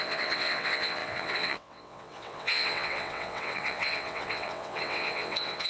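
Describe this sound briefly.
Bottle conveyor with a single spacer wheel running: empty glass bottles rattle and clink against each other and the guides with a steady clatter of small clicks over a steady high whine.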